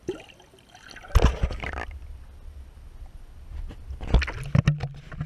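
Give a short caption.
A GoPro action camera plunging into the river.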